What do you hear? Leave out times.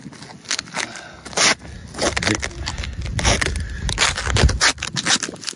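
Plastic stretch wrap on a silage bale crackling and scraping as a hand presses and rubs an adhesive patch down over a hole, a fast irregular run of sharp crinkles.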